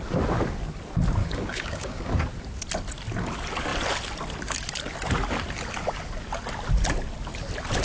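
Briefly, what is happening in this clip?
Wind on the microphone on an open boat at sea, with scattered knocks from the rod and gear being handled.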